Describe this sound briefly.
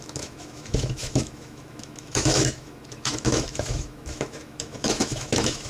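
Handling of small cardboard boxes: a string of taps and knocks, with a box cutter slitting the packing tape across the top of a box in short scrapes.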